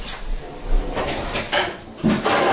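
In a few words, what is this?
cupboard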